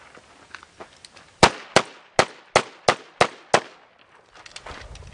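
Pistol firing seven shots in quick succession, about three a second, each a sharp crack.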